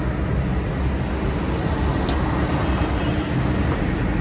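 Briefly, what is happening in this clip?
Steady low rumble of city street noise.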